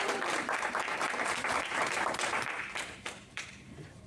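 Audience applauding, the claps thinning out and dying away about three seconds in.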